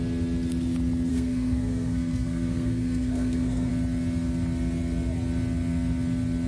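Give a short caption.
Steady drone of a passenger jet's engines heard inside the cabin shortly after takeoff, a constant low hum tone over a rumble.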